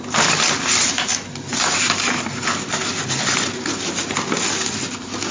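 A sheet of paper rustling and crinkling in the hands as it is wrapped and rolled into a cone, in irregular bursts with short sharp crackles.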